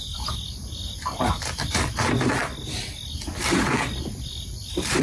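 Night insects, crickets, chirping steadily in the background, with several short rustles and knocks of food and utensils being handled on a table.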